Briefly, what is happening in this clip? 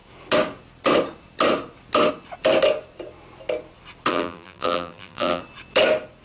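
Hand hammer striking a hot punch driven through a red-hot bar on an anvil, hot punching 3/8 inch round holes.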